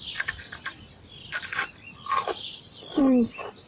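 Crunchy chips being bitten and chewed close to the microphone: clusters of sharp crackly crunches about a second apart, with a short hum from the eater near the end.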